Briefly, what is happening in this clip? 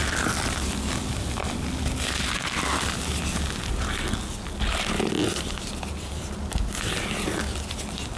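Silicone spatula folding sifted almond flour and cocoa into whipped meringue in a glass bowl: irregular scraping strokes against the glass with soft, wet squelches of the batter and a few light ticks.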